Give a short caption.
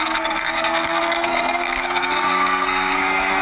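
Kawasaki Ninja 250's parallel-twin engine running hard at speed, with heavy wind rush.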